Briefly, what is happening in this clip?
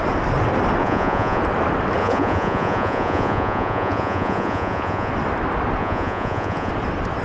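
Steady wash of wind and small waves rippling over a shallow coral reef flat, with some wind noise on the microphone.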